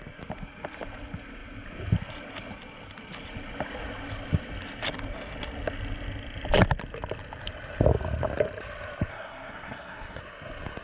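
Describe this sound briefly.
Muffled underwater noise heard through a camera's waterproof housing, with scattered sharp clicks and knocks.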